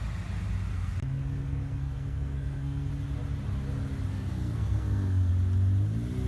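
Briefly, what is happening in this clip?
Car engines idling with a few revs of the throttle.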